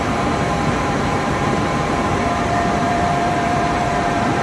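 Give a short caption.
Steady drone of running colour-coating line machinery for aluminium coil: motors and rollers with a constant whine over an even noise.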